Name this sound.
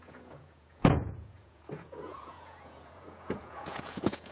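car door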